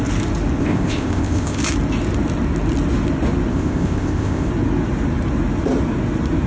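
A steady low rumble, with a few sharp crackles and clicks as a crisp, breadcrumb-coated fried samboosa is picked up and torn apart by hand. The loudest crackle comes about one and a half seconds in, and another about five and a half seconds in.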